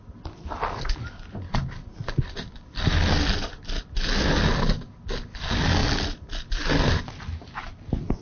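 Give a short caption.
Handling sounds from marking quilted fabric.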